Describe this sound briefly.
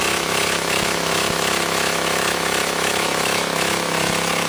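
Homelite tiller's small engine running loud through a custom exhaust pipe while the tiller works the soil.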